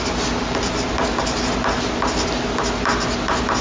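A red pen writing capital letters on paper: faint scratching strokes broken by irregular light taps as the tip meets the page.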